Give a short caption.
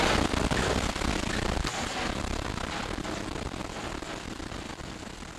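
Parts of a flat-screen TV being handled and set down during a teardown, with scattered knocks and clicks.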